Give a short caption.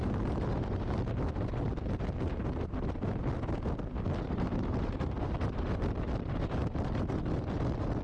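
Steady, heavy wind buffeting on the microphone of a moving motorcycle, with the bike's running noise underneath.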